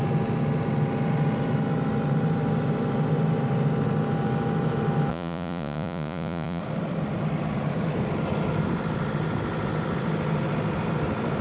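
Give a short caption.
Isuzu 4LE2 four-cylinder diesel engine of a John Deere 75D excavator, running steadily, heard up close in the open engine compartment.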